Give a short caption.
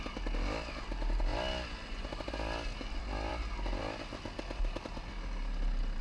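Trials motorcycle engine running at low speed over rocky ground, its pitch rising and falling as the throttle is blipped, with clattering.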